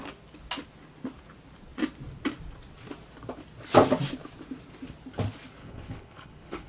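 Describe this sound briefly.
A person chewing a mouthful of crispy croissant-crust pizza.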